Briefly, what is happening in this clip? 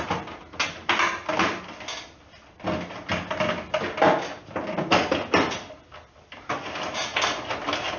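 Painted sheet-metal ballast cover of a fluorescent light fixture being pushed and worked back into place over the wires, with repeated irregular metallic scrapes, rattles and clicks.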